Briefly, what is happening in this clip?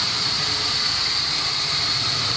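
Small toy quadcopter's four motors and propellers whirring steadily in flight, an even high-pitched whine.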